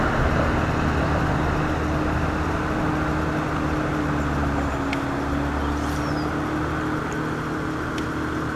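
Bow-mounted electric trolling motor humming steadily, its pitch dipping slightly midway. A sharp click comes near the end.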